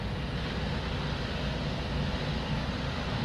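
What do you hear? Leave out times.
Claas Lexion 770 combine harvester running while cutting wheat: a steady, loud drone of the engine and threshing machinery.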